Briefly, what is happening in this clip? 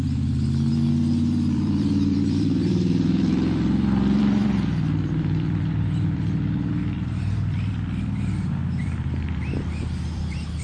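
Electric RC trucks running, a steady motor and drivetrain hum that wavers in pitch as they speed up and slow down.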